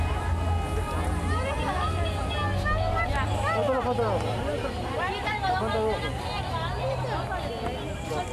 Soundscapes > Urban
Ambiente parque fotosy comida Lima Peru
At the park exit, you walk through a traffic jam. You come across several street vendors saying "3 soles for a photo," among others.
PARK, FOOD, field-recording, AMBIENTAL, soundscape, lima, PHOTOS, peru